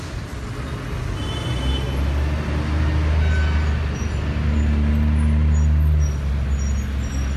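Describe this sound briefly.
Road traffic.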